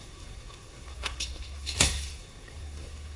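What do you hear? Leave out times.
Light, scattered clicks and taps of D-sub (LPT) cable plugs being unscrewed and pulled from a small breakout box.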